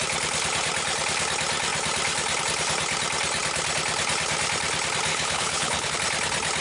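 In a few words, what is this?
motor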